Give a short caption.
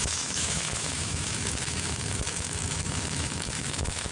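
Matsusaka beef fillet steak sizzling and spitting in fat in a cast-iron frying pan over turned-down heat, with scattered pops.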